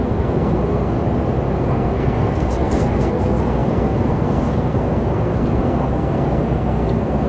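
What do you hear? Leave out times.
Steady engine drone and tyre-on-road noise heard inside the cab of a Mercedes-Benz truck cruising on the motorway at about 89 km/h.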